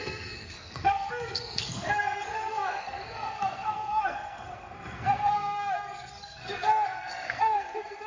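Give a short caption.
A basketball game in play on a hardwood gym floor: the ball bounces repeatedly and voices carry through the echoing hall.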